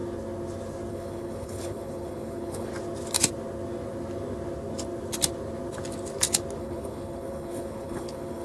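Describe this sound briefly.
Small items being handled on a tabletop by gloved hands.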